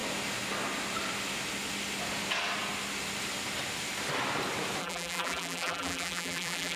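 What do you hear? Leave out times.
Sawmill machinery running: a FİMAKSAN Fİ.120/HDG hydraulic vertical log band saw and Fİ.130/UHKD-3 remote-controlled log carriage, a continuous loud mechanical noise.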